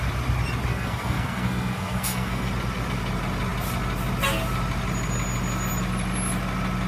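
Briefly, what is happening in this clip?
1982 Ford fire and rescue truck's engine running steadily as the truck pulls away and drives slowly across a concrete lot.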